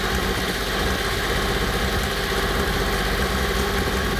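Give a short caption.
The engine of a truck-mounted drill rig's deck power unit running steadily.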